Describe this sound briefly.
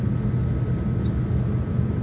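Boeing 787-9 cabin noise on descent, heard from a seat over the wing: a steady roar of engines and airflow with a low hum.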